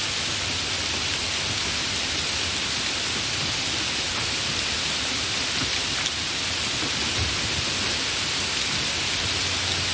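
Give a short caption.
Hard rain falling steadily: a dense, even hiss of drops with a few sharper drop hits now and then.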